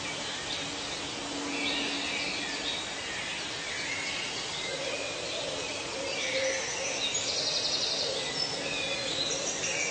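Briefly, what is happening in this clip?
Tropical forest ambience: scattered bird chirps and calls over a steady background of insects.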